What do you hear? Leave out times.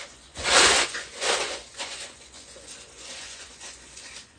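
Soft rustling of tissue paper and cloth as a baby onesie is handled: a few short rustles.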